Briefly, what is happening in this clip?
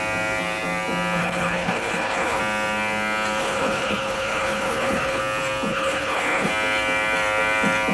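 Electric dog grooming clippers running with a faint, steady hum while clipping a Shih Tzu's coat.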